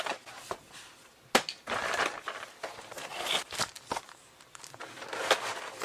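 Clear plastic clamshell trays and a cardboard box being handled during unboxing: irregular crinkling and rustling, with a few sharp plastic clicks.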